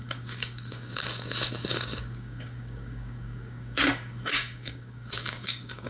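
Crinkling and rustling of the small plastic bags that silver bullion rounds come in, with scattered sharp clicks as the rounds are handled into a plastic coin tube; the two loudest clicks come about four seconds in.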